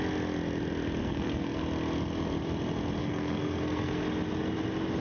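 A 150cc Chinese scooter's single-cylinder four-stroke engine running under way, its pitch rising briefly at the start and then holding steady, with wind rush on the helmet microphone.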